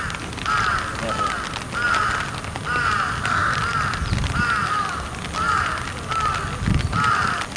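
A crow cawing over and over, one or two caws a second, stopping near the end.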